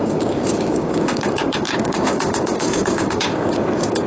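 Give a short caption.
Steady rushing of air blown through a charcoal forge fire while a steel knife blade heats in the coals.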